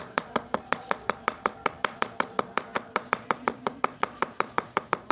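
Wooden ecoprint mallet pounding flower petals through a plastic sheet onto cloth, a steady run of quick knocks at about five strikes a second. The pounding crushes the petals so their pigment is pressed into the fabric.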